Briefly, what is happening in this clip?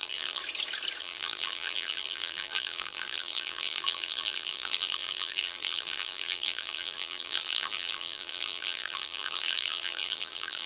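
Aquarium water trickling and splashing steadily.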